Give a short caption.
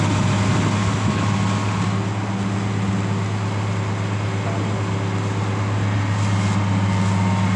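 Hitachi Zaxis 470 LCH excavator's diesel engine running steadily at working revs.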